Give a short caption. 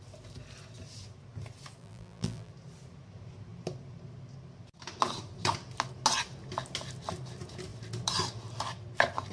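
Minced prawn and spring-onion filling being mixed by hand in a ceramic bowl.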